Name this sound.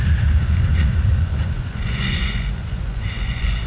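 wind noise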